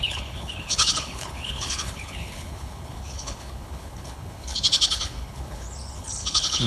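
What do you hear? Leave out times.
Young Zwartbles lambs bleating: short, high-pitched calls that come again and again, a few of them lower and fuller.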